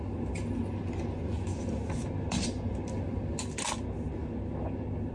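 A few sharp clicks and snips of scissors working at a plastic bottle's seal, the loudest about two seconds in and a quick pair near three and a half seconds in, over a steady low hum.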